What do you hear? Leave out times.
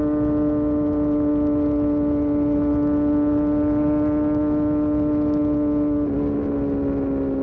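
Kawasaki Ninja superbike's engine pulling at highway speed, its steady tone climbing slowly.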